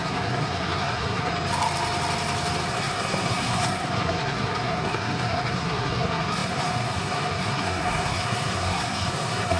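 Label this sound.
lathe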